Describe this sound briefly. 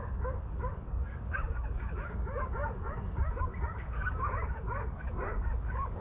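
A dog whining and yipping in many short, scattered cries, over wind rumbling on the microphone.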